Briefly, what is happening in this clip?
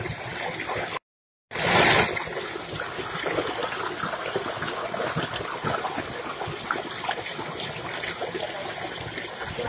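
Stream water pouring and splashing over rocks onto a woven reed fish trap, a steady rush with small splashes.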